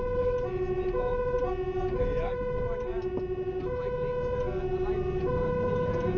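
Fire engine's two-tone siren, alternating between a lower and a higher note, each held about half a second, heard from inside the cab over the truck's engine and road rumble. It is the siren of an urgent priority-1 emergency run.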